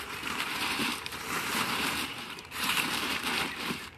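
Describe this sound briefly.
Plastic bags crinkling and tools rustling as a hand rummages through a plastic toolbox, with a few light knocks.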